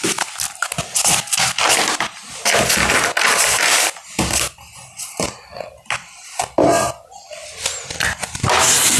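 Writing by hand: a run of short, irregular scratching strokes and light taps, with a louder scrape near the end.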